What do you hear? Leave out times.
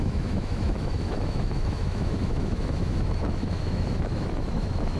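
Motorcycle riding along at a steady speed: an even engine and road drone under heavy wind noise on the microphone, with a faint high whine that slowly falls in pitch.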